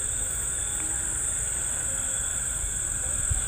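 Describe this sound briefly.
Steady high-pitched insect trill that holds one even pitch.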